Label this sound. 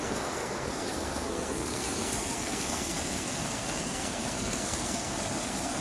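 river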